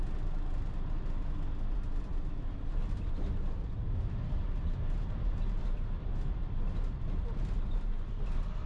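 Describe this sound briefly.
2010 IC FE school bus's MaxxForce DT inline-six diesel running steadily while driving, with road noise.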